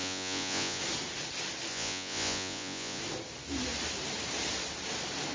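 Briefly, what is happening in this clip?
Large sheet of clear plastic wrapping rustling and crinkling continuously as it is pulled off a refrigerator.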